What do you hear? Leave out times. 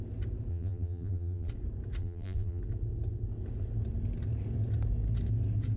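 Steady low rumble of a car's engine and tyre noise heard from inside the cabin while driving, with a few faint clicks and rattles.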